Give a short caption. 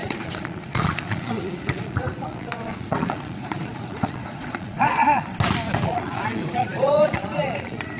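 Sharp smacks of a volleyball being struck by hand and bouncing on a concrete court, a dozen or so scattered through, with players' voices calling out between them.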